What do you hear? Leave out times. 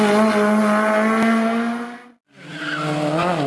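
Honda Civic Type-R EP3 rally car's 2.0-litre four-cylinder engine revving hard.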